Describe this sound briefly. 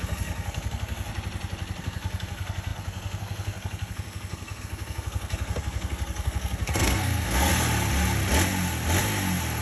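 TVS Apache RTR 160 4V's single-cylinder engine idling with an even, fast exhaust beat.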